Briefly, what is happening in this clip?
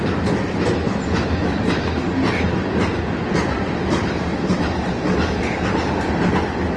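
Freight train cars rolling past close by: a steady rumble of steel wheels on rail with repeated clicking as the wheels pass over the track.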